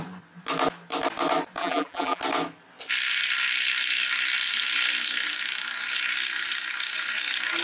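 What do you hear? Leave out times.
A quick run of clicks and knocks.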